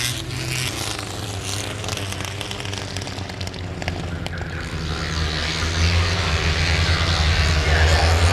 Lillingstone Dayrell with Luffield Abbey, UK - british motorcycle grand prix 2013
moto3 warmup 2013 ... lavalier mics ...